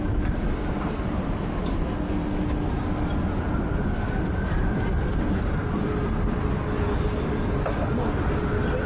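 Steady low rumble of busy outdoor city ambience, with a few faint held tones and occasional light clicks.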